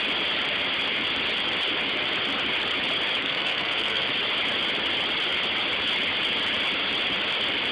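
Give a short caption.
Small plane's engine and rushing air heard inside the cabin in flight: a loud, unchanging drone.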